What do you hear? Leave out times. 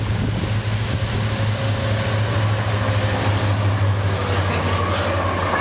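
Diesel-electric freight locomotive passing close by, its engine giving a strong steady low hum.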